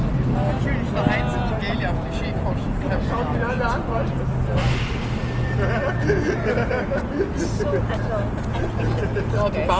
Innsbruck, vogelweide, Waltherpark, Österreich - Frühling im Waltherpark/vogelweide
walther, park, vogel, weide, leise musik, jogger, reden, lachen, husten, fahrradweg, fahrradketten, gitarre, singen, glocken, käfiggeräusch, fußball gegen gitter, waltherpark, vogelweide, fm vogel, bird lab mapping waltherpark realities experiment III, soundscapes, wiese, parkfeelin, tyrol, austria, anpruggen, st.